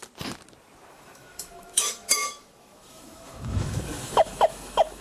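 A few sharp knocks and clinks of kitchen utensils, then potato chunks frying in oil in a flat pan with a soft sizzle from just past halfway. Near the end a chicken clucks four times.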